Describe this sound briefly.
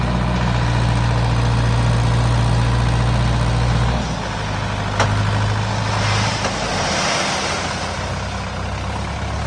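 Tractor diesel engines running and revving up and down.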